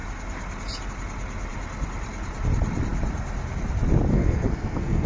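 Heavy diesel truck engine running, its low rumble growing louder about two and a half seconds in and again about four seconds in, with a brief click about a second in.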